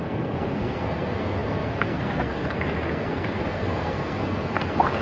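Steady rush of water pouring over a river spillway, with a brief high chirp near the end.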